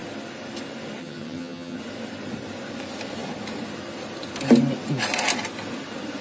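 Passenger train coach rolling slowly through a station, heard from inside: a steady low running hum. Just under five seconds in there is a short, loud burst of sound lasting about a second.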